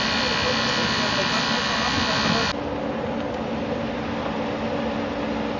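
Hydraulic rescue-tool power unit running with a steady high whine, which cuts off abruptly a little under three seconds in. A quieter, lower steady hum follows.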